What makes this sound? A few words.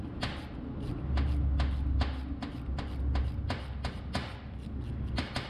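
ratchet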